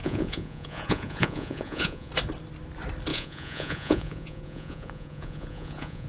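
Hands fitting a wastegate actuator rod onto a turbocharger's wastegate arm: scattered small metal clicks and clinks, with a steady low hum underneath.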